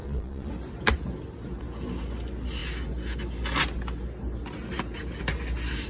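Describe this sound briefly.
Paper and cardstock pages of a handmade scrapbook album being handled.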